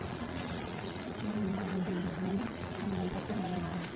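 A man's voice making long held hums without clear words, one stretch about halfway through and a shorter one near the end.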